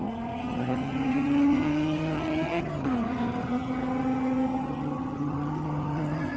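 Sports car engine accelerating hard: its pitch climbs steadily, drops sharply at a gear change about two and a half seconds in, then climbs again more slowly through the next gear.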